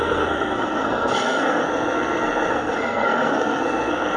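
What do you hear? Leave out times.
Radio-controlled model truck's engine sound, played through its sound module's speaker: a steady run.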